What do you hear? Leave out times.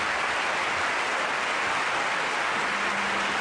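Theatre audience applauding steadily.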